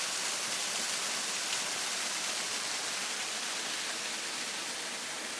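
Shallow stream running over stones and a small cascade: a steady rush of water that eases slightly toward the end.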